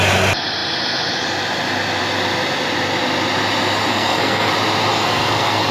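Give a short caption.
Diesel engines of heavy cargo trucks labouring up a steep grade.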